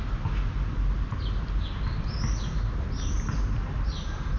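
Small birds chirping, a run of short arched chirps repeated several times, over a steady low rumble, with a few faint short clicks scattered through.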